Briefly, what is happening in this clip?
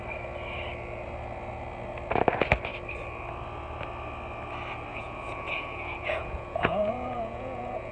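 Handling noise from a hand-held recording device: scattered knocks and bumps.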